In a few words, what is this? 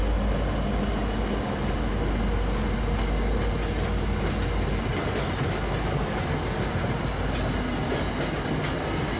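train horn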